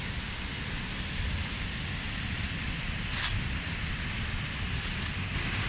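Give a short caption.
Steady rushing of a stream and small waterfall, with wind rumbling on the microphone.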